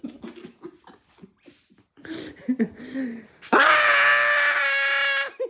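A person's loud, high, held scream at a steady pitch, breaking in suddenly about three and a half seconds in and lasting nearly two seconds, after faint voices and shuffling.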